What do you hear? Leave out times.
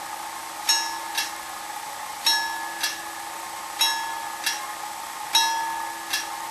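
Level-crossing warning bell ringing before the barriers lower.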